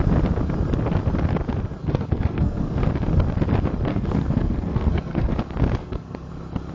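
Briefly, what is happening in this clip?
Motorcycle riding along a road, its engine running under heavy wind buffeting on the microphone.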